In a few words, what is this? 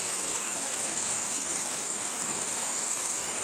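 waterfall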